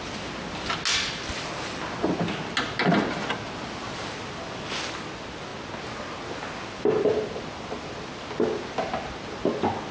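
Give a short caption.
Scattered knocks, clunks and rustling of parts being handled in a car's engine bay as the coolant expansion tank is unfastened and lifted out.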